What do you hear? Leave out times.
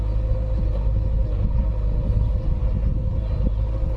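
JCB 3DX backhoe loader's diesel engine running steadily while the machine works its backhoe arm, digging and lifting soil, with a steady whine over the engine.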